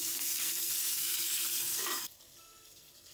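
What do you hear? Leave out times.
Fish laid into smoking-hot oil in a carbon-steel wok on a gas burner, frying with a loud sizzle.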